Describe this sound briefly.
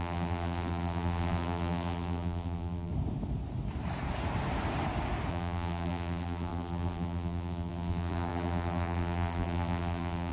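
Small ocean waves breaking and washing up a sandy beach.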